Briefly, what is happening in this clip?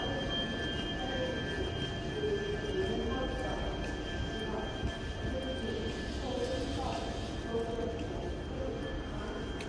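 Deutsche Bahn ICE train running slowly along the station track.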